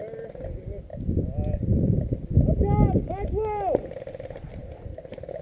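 Unintelligible voices calling out, loudest about two and a half to three and a half seconds in, over a low rumbling noise on the microphone.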